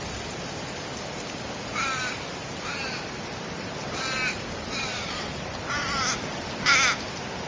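A crow cawing six times in short harsh calls, a little under a second apart at first and then more spaced, the last the loudest, over faint background hiss.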